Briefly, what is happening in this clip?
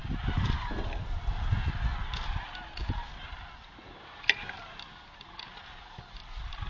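Massed chorus of sandhill cranes: many birds calling at once in a continuous overlapping din.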